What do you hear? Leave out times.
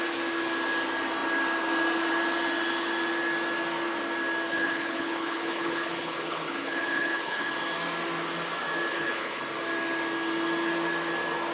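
Oreck XL upright vacuum cleaner running steadily over thick medium-pile carpet, its motor making a constant whine over a rushing airflow.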